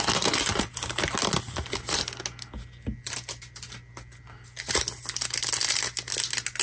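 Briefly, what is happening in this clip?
Foil wrapper of a Panini Hoops trading card pack being torn open and crinkled, in two loud bouts.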